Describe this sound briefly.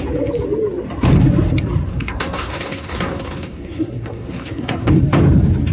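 Domestic pigeons cooing continuously, their low warbling coos overlapping. A few brief, louder bursts of rustling noise break in at intervals.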